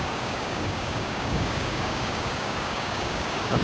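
Wind on the microphone: a steady rushing noise with uneven low rumble.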